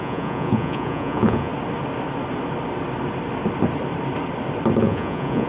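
Steady room hiss with a few light knocks and clicks as slime supplies are handled at a table, the loudest pair about four and a half seconds in.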